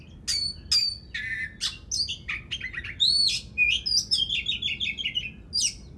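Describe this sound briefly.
Oriental magpie-robin singing in full voice: a fast, varied run of whistles, rising and falling slurs, rapid trills and sharp clicking notes, delivered in short phrases with brief pauses between them.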